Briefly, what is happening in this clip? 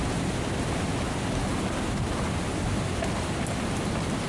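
Heavy thunderstorm rain falling, a steady hiss dotted with many small drop ticks.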